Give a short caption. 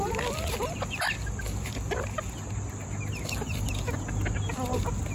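Silkie chickens clucking in short, scattered calls.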